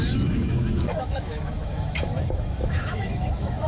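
Voices chattering over a steady low rumble, with a short burst of nearer speech at the start and a few small clicks.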